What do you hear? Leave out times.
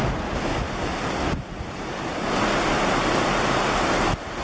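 Heavy downpour: dense, steady rain hissing on pavement, car roofs and a metal roof edge.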